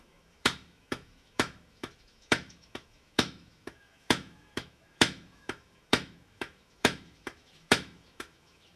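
Rubber mallet striking down on the top of a mountain bike fork's steerer tube, driving a star nut into the tube. About eighteen regular blows, roughly two a second, alternating louder and softer.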